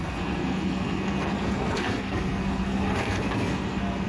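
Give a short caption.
Mack LR garbage truck's engine getting louder as it pulls up and stops.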